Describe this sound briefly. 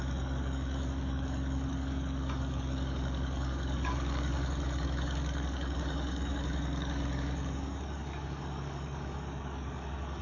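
The engine of an old Northwest cable-operated power shovel running steadily as the machine digs.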